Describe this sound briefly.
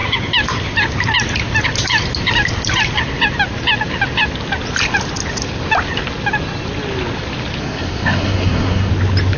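Wetland ambience.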